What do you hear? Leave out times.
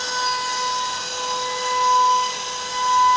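Router spindle with a 3 mm end mill running with a steady high whine.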